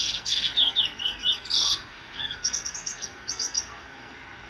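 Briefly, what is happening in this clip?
Trinidad bullfinch (chestnut-bellied seed finch) singing in three long bursts of rapid, sliding whistled notes, with pauses between them.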